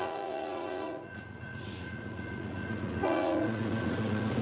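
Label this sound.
freight train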